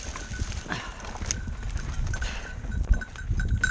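Mountain bike being lifted out of dry scrub and set going again: rattles and knocks from the bike, rustling brush, and a low rumble as it gets under way, with a sharp knock about three seconds in.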